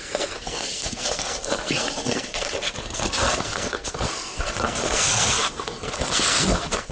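A cardboard shipping box being opened by hand: flaps pulled open and packaging rustling and crinkling. The rustling gets louder twice, about five and six and a half seconds in, as a wrapped gift bag is pulled out.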